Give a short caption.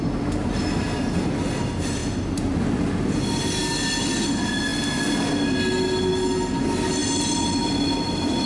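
Diesel locomotives rumble low as they pull a freight train of loaded autorack cars slowly through track switches, with the wheels clicking over the rail joints and frogs.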